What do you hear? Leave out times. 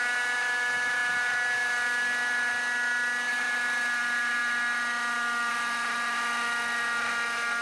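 Radio-controlled scale helicopter, a Thunder Tiger MD 530 body converted to a 'Little Bird' on JR Ergo mechanics, in flight: a steady, loud high whine of its motor and rotor with many overtones.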